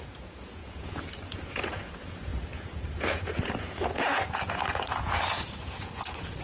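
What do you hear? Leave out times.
Hands squishing and mixing slime, foam clay and foam in a glass bowl: irregular soft crackling and crinkling squelches.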